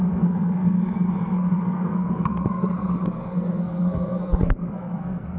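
Steady low engine drone heard through the water, with a sharp knock about four and a half seconds in.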